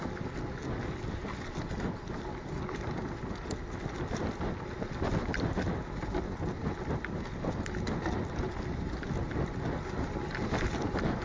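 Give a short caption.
Mountain bike riding fast over a rough dirt track: wind rushing over the microphone, with tyre noise and frequent rattles and knocks from the bike.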